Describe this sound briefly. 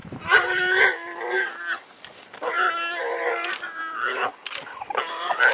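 Warthog squealing as African wild dogs attack it.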